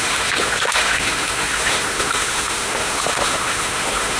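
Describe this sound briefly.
Cleaver chopping a stack of green leaves on a round wooden chopping block.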